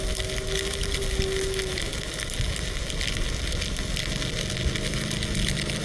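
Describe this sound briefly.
Stick-welding arc from a Marula mini inverter welder burning a 3.2 mm electrode along steel plate.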